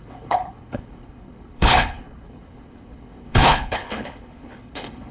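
Two shots from an Umarex Makarov Ultra 4.5 mm CO2 blowback BB pistol, about one and a half seconds in and again under two seconds later, fired at a steel soup can. The second shot knocks the can over, and a lighter knock follows near the end. The BBs do not punch through the can, which the owner puts down to a loss of power on his second CO2 cartridge.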